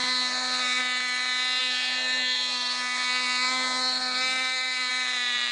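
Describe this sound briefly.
Tiny glow-fuel two-stroke model engine of an old Cox toy race car running at full speed. It makes a steady, high-pitched buzz whose pitch wavers slightly up and down as the car drives.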